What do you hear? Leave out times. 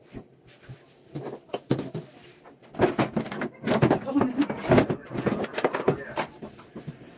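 Hand-washing dishes at a kitchen sink: the tap runs in spells, and a frying pan and the metal plates of a sandwich toaster clink and knock against the sink as they are scrubbed.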